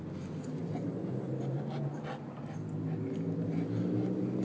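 Chow Chow dog whining low and steadily, growing slightly louder, with a few faint clicks.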